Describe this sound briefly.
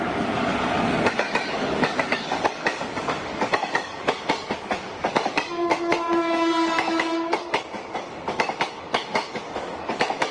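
Train running past with a steady, rapid clatter of wheels over the rail joints, and two horn blasts.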